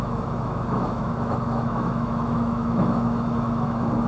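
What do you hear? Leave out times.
Cabin noise of the moving Soekarno-Hatta airport electric train: a steady rumble of wheels on rails with a constant low hum and scattered light clicks and knocks.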